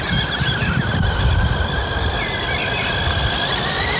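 Distant thin whine from an FTX Outlaw RC monster truck's electric motor and drivetrain running on grass at part throttle, wavering in pitch with speed, over a low irregular rumble.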